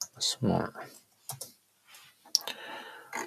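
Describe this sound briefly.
Scattered clicks from a computer mouse and keyboard, with a few low mumbled words in between.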